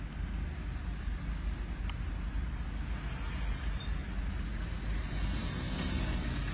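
VW Passat B8 idling in park, a steady low rumble heard inside the cabin. A hiss in the higher range builds from about halfway through.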